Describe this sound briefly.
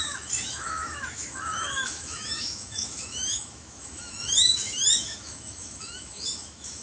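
Babblers calling.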